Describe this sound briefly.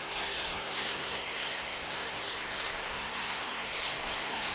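Harz metre-gauge steam locomotive hauling a train of coaches past.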